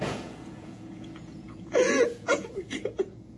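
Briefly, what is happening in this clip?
A man laughing.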